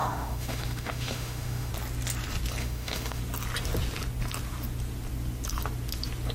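A person chewing a mouthful of sprinkle-covered donut close to the microphone: faint wet mouth clicks and light crunching, a little louder at the very start.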